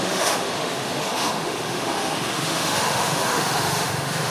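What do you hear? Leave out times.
Road traffic.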